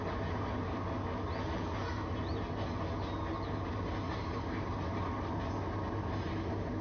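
Steady low rumble of background noise, unchanged throughout, with a few faint clicks.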